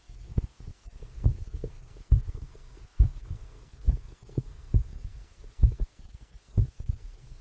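A human heartbeat picked up through an acoustic stethoscope's diaphragm by a cheap lavalier microphone in its tubing: low, muffled thuds a little under one a second, with fainter beats between them.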